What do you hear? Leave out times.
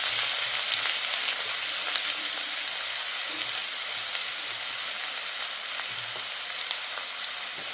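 Freshly added chopped onions sizzling in hot oil in a nonstick pan.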